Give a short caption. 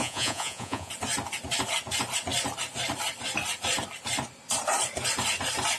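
Tomato puree hitting the hot oil and onion paste in a non-stick kadai.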